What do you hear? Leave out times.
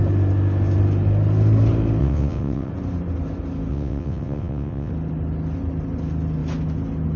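Diesel engine of an Alexander Dennis Enviro200 single-deck bus heard from inside the saloon. It pulls away.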